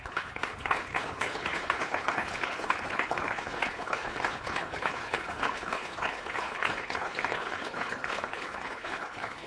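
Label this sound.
applause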